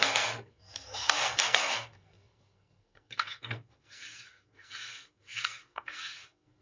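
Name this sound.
cordless drill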